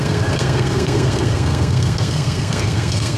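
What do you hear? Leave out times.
Cubes of taro rice-flour cake and eggs sizzling in oil in a cast-iron pan.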